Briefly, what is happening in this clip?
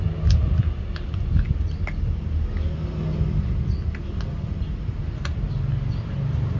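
A puppy gnawing on a pork bone: scattered small, sharp clicks and crunches of teeth on bone, over a low background rumble.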